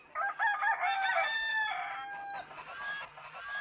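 Rooster crowing once: a few short notes, then one long held note. Fainter short calls follow near the end.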